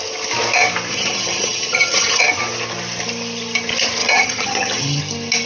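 A steel ladle stirs and scrapes mutton pieces and curd frying in an aluminium pressure cooker, with a steady sizzle. The ladle clinks sharply against the pot now and then, several times in quick succession near the end. This is the bhuna stage, the meat being fried down with yogurt.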